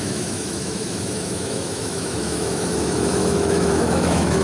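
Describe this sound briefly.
Street traffic on a city road.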